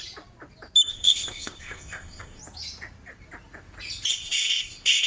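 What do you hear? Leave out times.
Caged Javan myna calling.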